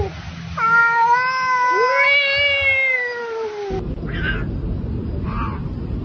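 Cat meowing: a short meow falling in pitch, then one long drawn-out yowl of about three seconds that cuts off suddenly.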